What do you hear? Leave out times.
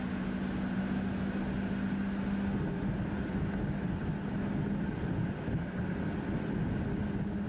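Steady road noise inside a car cruising on a highway: tyre and engine drone with a constant low hum that shifts slightly in pitch now and then.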